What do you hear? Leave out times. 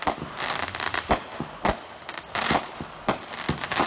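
Aerial fireworks going off in quick succession.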